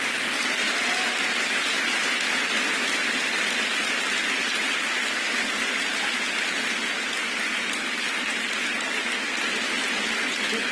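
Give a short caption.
Concert audience applauding: a dense, steady clapping that slowly fades.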